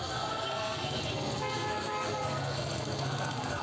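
Busy street din: crowd voices over traffic, with horns tooting on and off.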